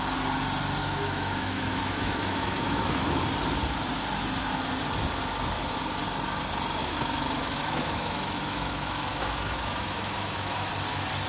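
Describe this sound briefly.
200-litre, 4 hp silent oil-free air compressor running, its electric pump motors giving a low, steady hum.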